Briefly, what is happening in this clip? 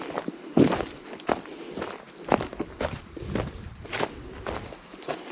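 Footsteps crunching on dry leaf litter and bark, at an uneven walking pace, over a steady high-pitched drone of insects.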